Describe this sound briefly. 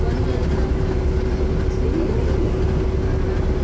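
Caterpillar C13 ACERT diesel engine of a NABI 40-foot transit bus running steadily, heard from the rear seats close to the engine: a deep rumble with a constant whine over it.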